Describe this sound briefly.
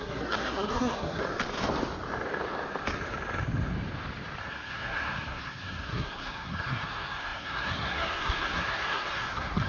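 Skis sliding and scraping over packed snow.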